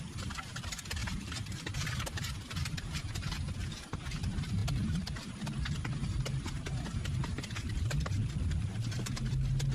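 Small engine running, its speed rising and falling, with many sharp clicks and knocks over it.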